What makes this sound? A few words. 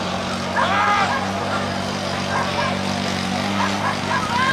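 lure machine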